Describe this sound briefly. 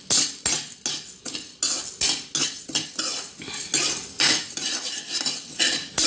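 Metal spoon scraping and clinking against a non-stick kadai as chana dal, urad dal and rice are stirred while roasting.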